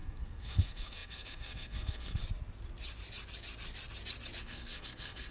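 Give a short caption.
Small brass wire brush scrubbing aluminium window fittings and an aluminium strip, in fast back-and-forth rasping strokes that come in runs with short pauses.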